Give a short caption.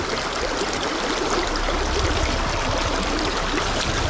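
Small freestone mountain stream flowing over rocks: a steady rush of running water.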